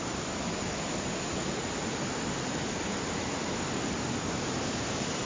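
Loud, steady rushing of white water in the Niagara River below Niagara Falls.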